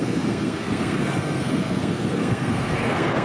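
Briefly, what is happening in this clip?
Airliner engines running, heard as a steady low rumble with a fainter hiss above it.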